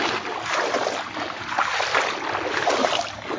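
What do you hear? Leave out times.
Shallow water in a flooded field sloshing and splashing in irregular bursts, as it is waded through or stirred.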